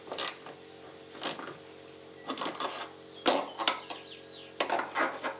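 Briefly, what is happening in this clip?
Irregular clicks, taps and knocks of hand tools and small hardware being handled inside a jet ski's front hull, in uneven clusters, with two brief faint squeaks. A steady hum runs underneath.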